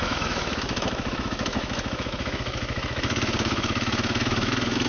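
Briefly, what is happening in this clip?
Dirt bike engine running as it is ridden along a dirt track, the throttle opening and closing.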